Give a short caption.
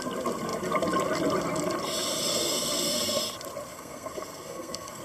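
A scuba diver's regulator breathing underwater.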